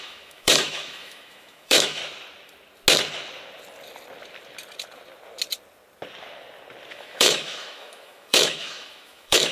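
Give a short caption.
Handgun shots in a practical pistol course of fire.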